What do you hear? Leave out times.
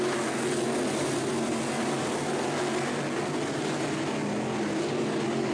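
A pack of dirt late model race cars' V8 engines running hard around a dirt oval, a loud continuous engine noise whose pitch wavers as the cars go through the turns.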